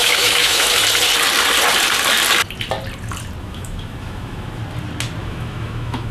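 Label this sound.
water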